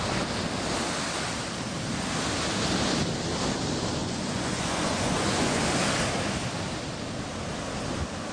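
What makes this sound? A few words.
ocean waves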